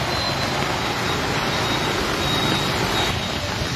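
Heavy rain and a vehicle driving through water on a flooded road close by, making a steady wash of noise.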